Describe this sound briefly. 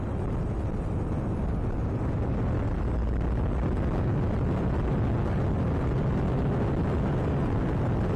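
TVS Apache RTR 160 2V motorcycle's single-cylinder engine running at full throttle as the bike accelerates toward top speed, mixed with heavy wind noise on the camera microphone.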